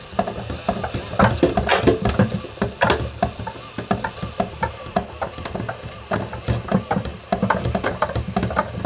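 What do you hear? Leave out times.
Miele front-loading washing machine drum turning on a drum-cleaning cycle, water splashing and pattering inside with irregular knocks.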